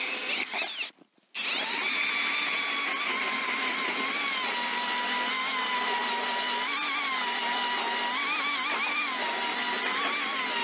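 Cordless drill driving an ice auger into the ice: its motor whines in a short run, stops briefly about half a second in, then runs on, its pitch dipping and wavering under load. The ice is wet and the drilling is heavy going.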